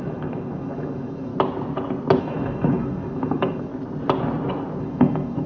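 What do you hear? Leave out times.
New Year's fireworks and firecrackers going off across the city: a steady run of irregular bangs and cracks at varying loudness over a constant low background noise.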